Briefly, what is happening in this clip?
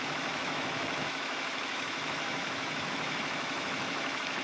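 Wood-Mizer LT50 Wide portable sawmill's engine idling steadily, the saw head parked and not cutting.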